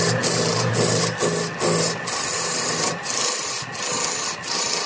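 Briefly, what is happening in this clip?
Gouge cutting into a large block of wood spinning on a lathe.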